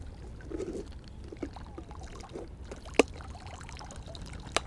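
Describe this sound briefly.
Shallow seawater sloshing and trickling around a wading angler, over a steady low rumble, with a few sharp clicks.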